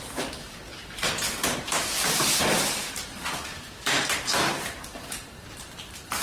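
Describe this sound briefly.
Cardboard box being handled while its brown packing tape is picked at and peeled open.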